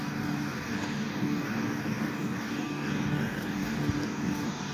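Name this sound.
metal detector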